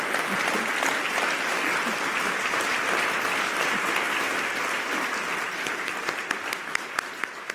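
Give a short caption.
Audience applauding.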